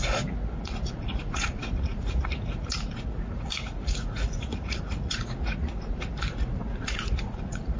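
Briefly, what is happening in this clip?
Close-miked chewing of a cheese-coated corn dog (battered sausage on a stick): irregular wet mouth clicks and crackles.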